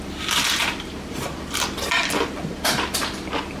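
A crisp corn tostada crunching as it is bitten into and chewed: a cluster of crunches about half a second in, then a string of shorter, separate crunches.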